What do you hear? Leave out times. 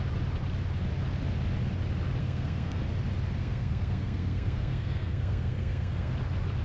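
Motorcycle cruising at steady highway speed: a constant low engine drone under heavy wind rush on the bike-mounted camera's microphone.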